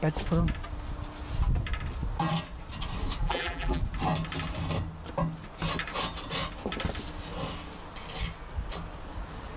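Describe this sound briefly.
Hand tools working at a steel lintel on brickwork.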